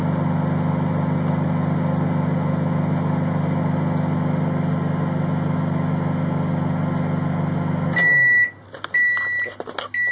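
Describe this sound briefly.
Microwave oven running with a steady hum as it finishes cooking.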